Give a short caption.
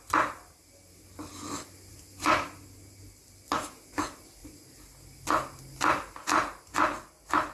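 Kitchen knife chopping on a wooden cutting board: separate strokes slicing chili pepper and garlic.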